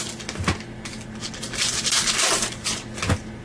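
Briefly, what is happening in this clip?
Silver foil wrappers of 2019 Select football card packs being torn open and crinkled, with cards handled in between.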